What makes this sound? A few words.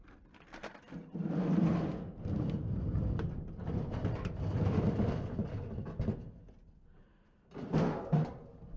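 scrap handling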